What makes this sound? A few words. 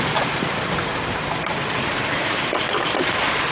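screws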